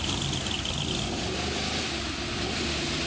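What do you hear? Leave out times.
Off-road 4x4 truck's engine running with a steady low rumble under a constant rushing noise.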